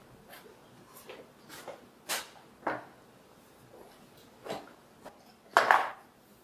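A string of light knocks and taps as wooden pieces and tools are handled and set down on a wooden workbench, with a longer, louder clatter about five and a half seconds in.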